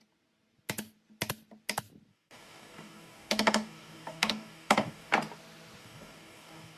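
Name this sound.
nail gun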